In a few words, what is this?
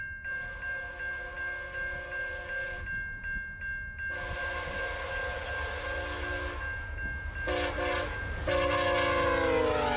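train horn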